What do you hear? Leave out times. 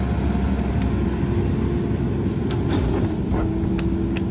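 Mack LE rear-loader garbage truck running with a steady hum while tree branches are stuffed into its hopper, giving repeated sharp cracks and snaps.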